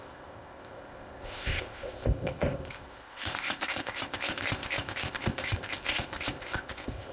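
Tarot deck being shuffled by hand: a couple of soft thumps, then, from about halfway in, a quick run of card clicks, about seven a second, lasting some three and a half seconds.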